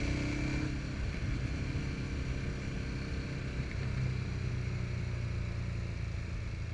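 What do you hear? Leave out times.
Ducati Hypermotard's L-twin engine running on the move, with wind noise on the rider's chest microphone.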